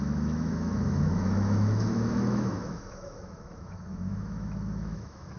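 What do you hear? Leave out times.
80-series Toyota Land Cruiser engine revving up and easing off several times as the four-wheel drive crawls through a shallow, muddy stream crossing.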